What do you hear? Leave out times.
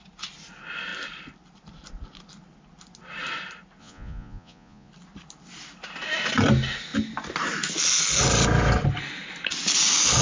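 Gravity-feed airbrush spraying paint in a series of short bursts of hissing air, about a dozen in a row.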